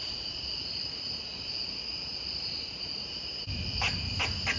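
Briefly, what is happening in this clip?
Crickets trilling steadily, a continuous high-pitched chorus at two pitches.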